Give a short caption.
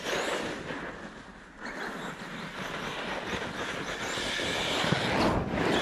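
Arrma Kraton 6S RC monster truck's brushless motor whining in bursts as it accelerates.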